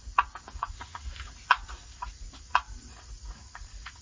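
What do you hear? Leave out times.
Engine oil dripping out of a Daihatsu Hijet Cargo's drain into a catch pan during an oil change.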